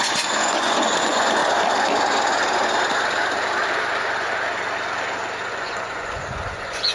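16mm-scale live-steam garden railway locomotive running with its carriages: a steady hiss of steam and running noise that slowly fades. There is one short, high squeak near the end.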